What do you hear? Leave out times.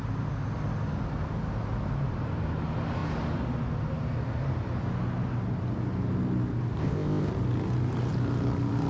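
Passing road traffic.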